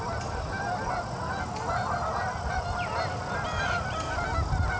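A flock of geese honking, many short calls overlapping without a break.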